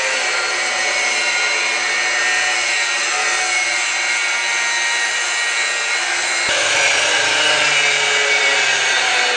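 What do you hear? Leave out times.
Angle grinder with an abrasive cutoff disc cutting into a flat steel bar held in a vise, a steady grinding whine while roughing out a knife blank.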